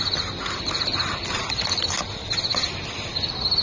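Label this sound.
insect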